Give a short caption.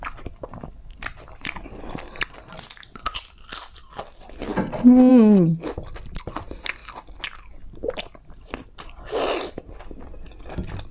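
Close-miked eating: crunchy bites of crisp papad and chewing, with many sharp crackling crunches.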